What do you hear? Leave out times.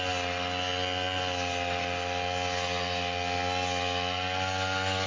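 Backpack petrol brush cutter running steadily at high speed while cutting through wet grass with its metal blade. The engine's pitch sags briefly a few times under load.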